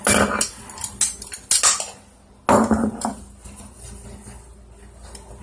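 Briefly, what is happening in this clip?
Metal hand tools clinking and knocking as pliers are handled and set on a toilet's chrome shut-off valve.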